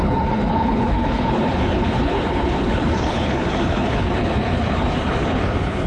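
Berlin S-Bahn electric train moving along the platform: a steady rumble, with a high steady tone that fades out about two seconds in.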